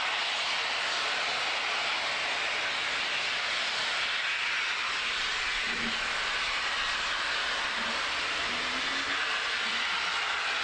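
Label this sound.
steam locomotive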